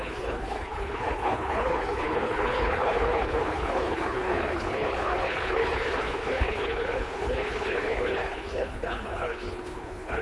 bob smith spring cup ... `600cc heat 2 race ... dpa 4060s to MixPre3 ...
Scarborough, UK